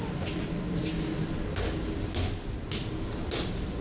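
Footsteps on the hard floor of a double-deck train carriage: sharp clicks at about two steps a second, over a low steady rumble.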